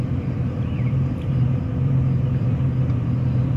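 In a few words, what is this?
vehicle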